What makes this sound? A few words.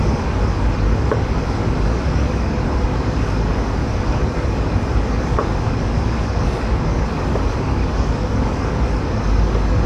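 background noise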